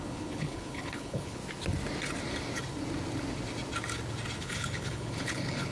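Light clicks and taps of fingers handling a plastic model locomotive shell while pressing a keep-alive onto mounting tape inside it, with the sharpest knock about one and a half seconds in.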